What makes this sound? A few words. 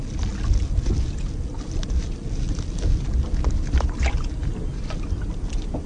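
wind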